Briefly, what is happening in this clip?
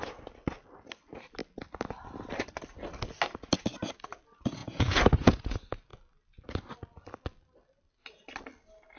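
Close handling noise.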